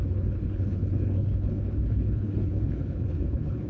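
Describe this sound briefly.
Steady low rumble of a moving car.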